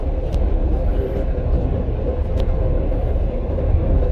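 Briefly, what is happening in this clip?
Dubai Metro train running at speed between stations, heard from inside the car: a steady low rumble with a constant hum over it and a few faint ticks.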